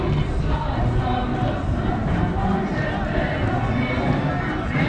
berlin: unter den linden/unterwasserstraße - the city, the country & me: kurdish demonstration
kurdish demonstration against arms transfer to turkey followed by police cars
the city, the country & me: april 10, 2011